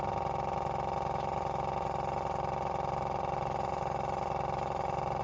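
Small piston airbrush compressor with a tank running steadily with a fast, even pulse, pumping properly again after repair and holding pressure. Four short hisses of air come and go over it as the airbrush is triggered.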